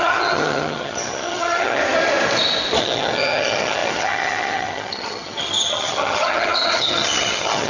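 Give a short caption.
Floorball played in an echoing sports hall: players shouting and calling, with frequent sharp clacks of sticks against the plastic ball.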